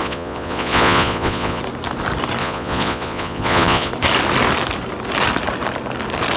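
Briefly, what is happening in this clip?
A zip-top plastic bag crinkling and a cloth towel rustling as they are handled, unwrapped and wrapped again, in irregular bursts.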